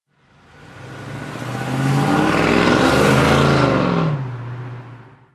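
A car engine passing by: the sound swells from silence to a peak about three seconds in, then its pitch drops as it fades away.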